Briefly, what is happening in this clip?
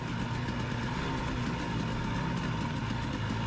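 Dirt bike engine running at trail speed, its revs rising and falling again and again with the throttle.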